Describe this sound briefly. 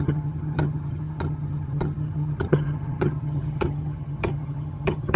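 1999 GMC Sierra pickup's engine idling steadily, a low even hum, with scattered short clicks and taps.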